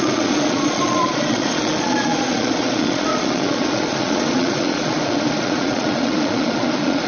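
Screen PT-R8100 platesetter running with a steady machine whir, over which a faint whine falls in pitch during the first three seconds, as the imaging drum slows once plate recording has reached 100%.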